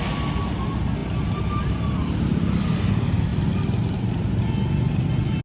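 Steady road-traffic noise from cars and trucks passing on a highway, a low rumble of engines and tyres. It cuts off suddenly just before the end.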